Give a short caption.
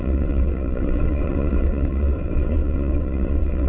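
Steady deep rumble of wind buffeting and tyre noise on a bicycle-mounted camera while riding over block paving.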